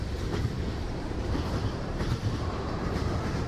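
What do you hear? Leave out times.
Freight cars of a long mixed freight train (tank cars, centerbeam flatcars, boxcars) rolling past close by: a steady heavy rumble with a regular clickety-clack of wheels over the rail joints.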